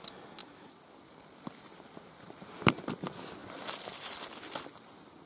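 Hands rummaging through dry leaves, pine needles and loose soil, with sharp clicks of small stones knocking together; the loudest click comes about two and a half seconds in, followed by a stretch of rustling.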